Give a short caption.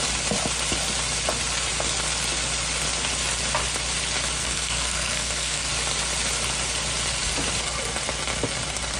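Food sizzling and crackling in a hot frying pan.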